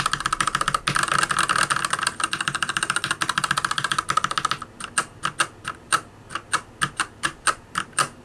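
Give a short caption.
Mechanical keyboard fitted with FEI Plus switches being typed on: fast runs of keystrokes alternate with slower, separate key presses. The switches are lubed, and in some passages also filmed.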